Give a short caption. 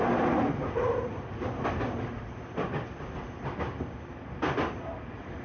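Toei Mita Line 6500 series train running, heard from inside its front car.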